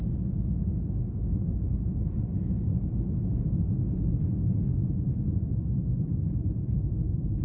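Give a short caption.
Cabin noise of an Airbus A320 on its takeoff roll and lift-off: a loud, steady low rumble from the engines at takeoff power and the wheels on the runway, with faint small clicks and rattles over it.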